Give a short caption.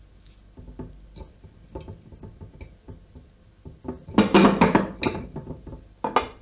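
Vegetables being packed by hand into a large glass jar: cabbage pieces rustling and being pressed down, with irregular knocks and clinks against the glass jar and plates.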